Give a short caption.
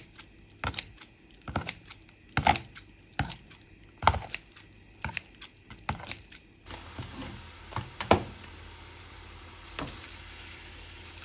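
A wooden spoon mixing marinated pork in a glass bowl gives a run of clacks.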